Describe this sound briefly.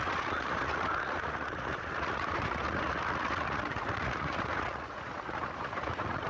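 Wind and road noise from a car being driven: a steady noisy rush that rises and falls in level.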